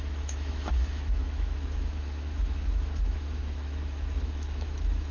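A few scattered computer keyboard keystrokes, faint and irregular, over a steady low hum.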